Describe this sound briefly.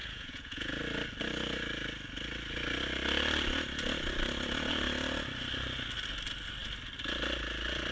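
Dirt bike engine running steadily under way along a dirt trail, heard from a helmet camera, with occasional short knocks from the ride over the ground.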